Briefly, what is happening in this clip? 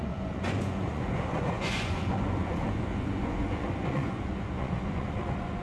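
E231 series 0 electric commuter train with Mitsubishi IGBT-VVVF drive running steadily between stations: a continuous rumble of wheels on rail.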